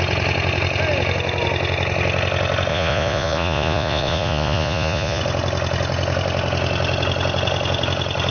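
Old farm tractor's engine running steadily at a low, even speed.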